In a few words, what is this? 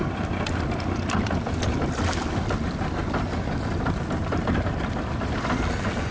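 wind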